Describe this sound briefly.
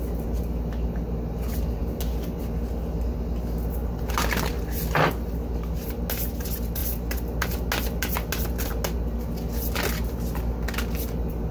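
Tarot cards being handled and shuffled by hand.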